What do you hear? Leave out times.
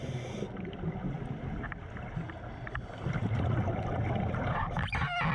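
Scuba diver breathing through a regulator underwater.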